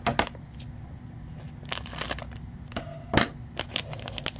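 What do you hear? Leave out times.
A foil baseball card pack being torn open and its wrapper crinkled.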